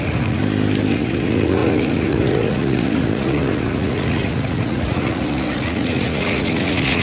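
A steady, low engine hum from a distant motor, droning evenly without revving.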